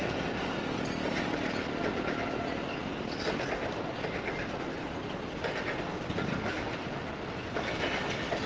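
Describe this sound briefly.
Pakistan Railways passenger coaches rolling slowly past over a level crossing: a steady rumble of wheels on rail with irregular clicks and clacks over the rail joints.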